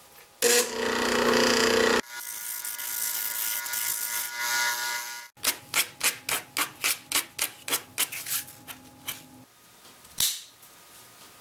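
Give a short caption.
Disc sander sanding the inside edges of a cut PVC pipe clip that fits a golf ball too tightly. There are short sanding passes.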